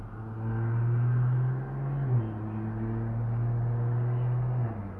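A low steady hum held on one note, stepping slightly lower a little over two seconds in and stopping shortly before the end.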